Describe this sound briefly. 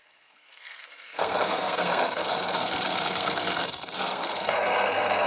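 Benchtop drill press boring into a wooden tool handle.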